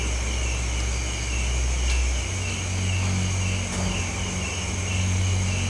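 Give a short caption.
Night insects calling.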